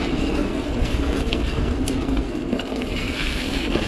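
Mountain bike rolling fast down a dirt singletrack: a steady rumble of tyres on the packed trail, with short rattles and clicks from the bike, the sharpest about two seconds in.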